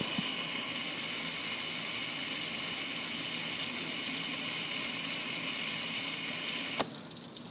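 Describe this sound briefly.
Water spraying from a hose onto the metal lid and control panel of a gas grill, a steady hiss and splatter.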